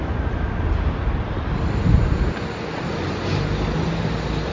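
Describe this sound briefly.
Steady rumble of city traffic, with a few brief louder swells.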